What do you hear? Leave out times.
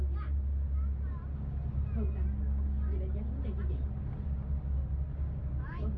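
SuperDong high-speed passenger ferry's engines running with a steady low drone while under way, with people's voices talking over it.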